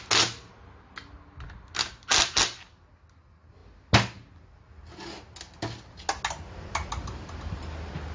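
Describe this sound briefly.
Hand work on a submersible pump being reassembled: sharp knocks and clacks, about a dozen spread unevenly, many of them in quick pairs.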